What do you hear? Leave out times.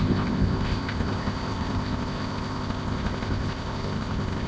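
Small boat's motor running steadily.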